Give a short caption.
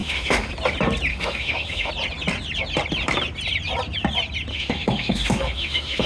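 A coop full of hungry chicks and young chickens peeping nonstop in a dense, high-pitched chorus. Scattered knocks and clicks come from the wooden coop door and latch being handled.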